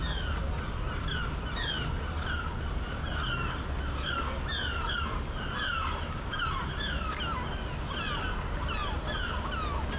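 A crowd of birds calling, with many short, downward-sliding calls overlapping several times a second, over a steady low rumble.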